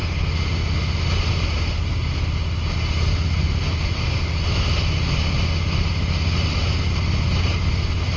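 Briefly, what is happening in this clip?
2005 Harley-Davidson Road King's V-twin engine running at road speed, with wind rushing over the microphone.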